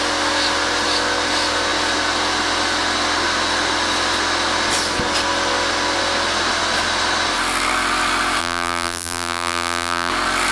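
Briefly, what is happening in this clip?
Tornador air cleaning tool blasting compressed air into a looped-fabric car floor mat, a loud steady hiss over a steady machine hum.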